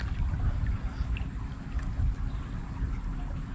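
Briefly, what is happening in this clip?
Shallow running water splashing and trickling as a gloved hand stirs and lifts stones and gravel on a creek bed, with knocks of stone on stone.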